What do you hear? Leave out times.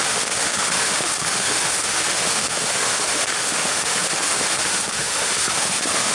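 Steady heavy rain falling on the leaves of a forest canopy, a dense, even hiss of drops.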